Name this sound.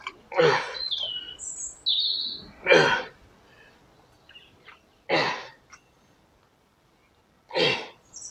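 breathing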